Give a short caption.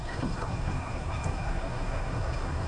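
Motor oil being poured from a glass measuring cup through a plastic funnel into an engine's oil filler, with three light clinks of the glass against the funnel, the last as the empty cup is set down in it to drain.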